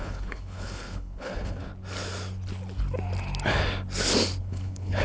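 A man breathing hard, a series of short hissy breaths about a second apart, over a low steady hum.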